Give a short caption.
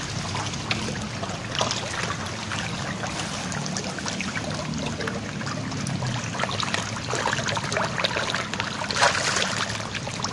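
Many fish thrashing and slurping at the pond surface while they feed.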